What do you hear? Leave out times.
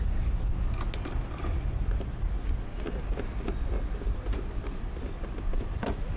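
Scattered light clicks and taps of a small screwdriver working the screws out of a Vespa GTS 300's rubber floor mat, over a low background rumble.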